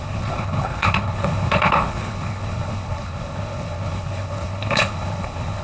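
Light, sharp taps and clicks of small paper notepad blocks being handled and set down on a paper cutter's board: a few single taps, a quick cluster of three about one and a half seconds in, and one more near the end.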